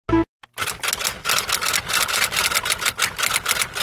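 A short thump, then fast, irregular mechanical clicking, about eight clicks a second, much like typing on keys.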